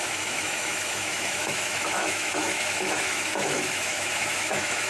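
Thick tomato-and-spice masala sizzling steadily in a pan as it is fried down, with a spoon stirring through it and a few short scrapes against the pan.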